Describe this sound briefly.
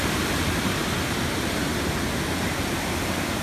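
Pacific Ocean surf breaking and washing up a sandy beach: a steady rush of water noise that swells a few times as waves come in.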